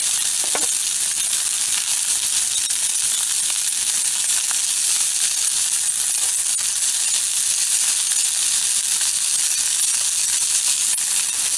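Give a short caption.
Steaks searing in a cast iron skillet, a steady high sizzle.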